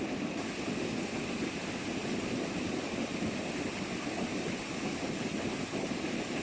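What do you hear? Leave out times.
Steady rush of water pouring over a mountain-stream waterfall.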